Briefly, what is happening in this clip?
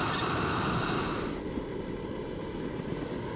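Small canister gas stove burning, a steady roaring hiss from the burner.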